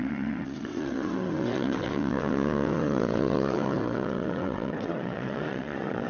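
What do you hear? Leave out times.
Motorcycle engines running and revving as the bikes ride through a tight bend, with a car on the same road.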